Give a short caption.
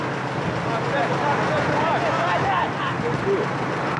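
Live football match sound: players and spectators shouting and calling out.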